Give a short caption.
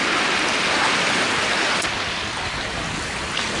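Steady rush of sea waves and wind.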